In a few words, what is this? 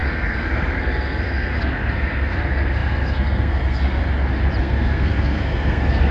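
wind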